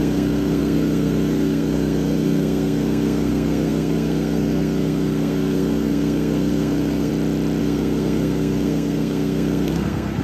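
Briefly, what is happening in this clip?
Genmax GM3500iAED dual-fuel inverter generator engine running at a steady low speed.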